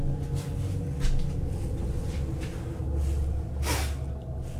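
Storm wind rumbling steadily against the old stone building, with a few light knocks and one louder knock or rustle about three and a half seconds in.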